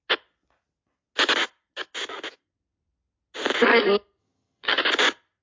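SP Spirit Box 7 phone app sweeping through stations: about seven short, choppy snatches of voice-like sound, each a fraction of a second long. Between them the app's noise gate cuts the sound to dead silence.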